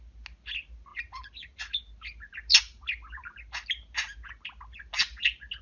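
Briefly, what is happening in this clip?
Male budgerigar warbling: a continuous run of quick chirps, clicks and squeaky chatter.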